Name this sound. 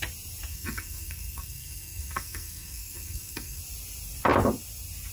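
handling noise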